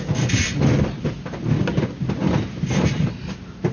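Halves of a plastic rebreakable martial-arts board handled and fitted back together: a string of light clicks, taps and scrapes, with a short scraping hiss about half a second in.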